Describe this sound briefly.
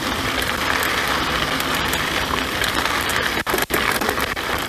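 Mountain bike rolling along a dirt track: steady tyre noise on the loose surface with constant small rattles and clicks from the bike.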